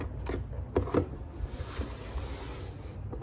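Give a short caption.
Typing on a wireless keyboard with round typewriter-style keycaps.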